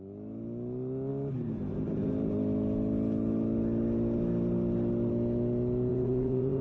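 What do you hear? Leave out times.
Sport motorcycle engine running under way, its pitch climbing slowly as it accelerates and dropping sharply at each upshift.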